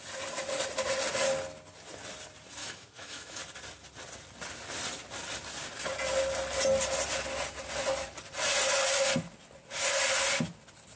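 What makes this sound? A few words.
rag wiping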